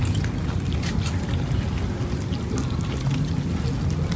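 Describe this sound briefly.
Cats chewing raw fish, with frequent small wet clicks and smacks of teeth and tongue. Underneath runs a steady low background noise and a constant high-pitched whine.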